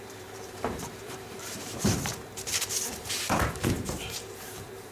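Thuds, knocks and scuffs of actors' feet and bodies on a stage floor as one drops down to lie on it, with a few knocks about one, two and three and a half seconds in, the loudest near three and a half seconds, over a faint steady hum.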